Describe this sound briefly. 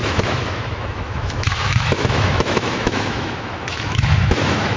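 Professional fireworks display: aerial shells launching and bursting in a dense, near-continuous barrage of bangs.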